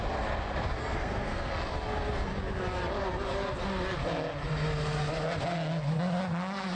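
Rally car engine running hard at high revs as it drives through the stage. About four seconds in, a strong, steady engine note takes over and climbs slightly. The sound cuts off suddenly near the end.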